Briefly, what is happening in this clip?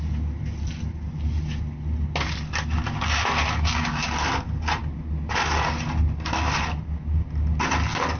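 French fries being crushed and ground under the rubber soles of loafers on a tile floor.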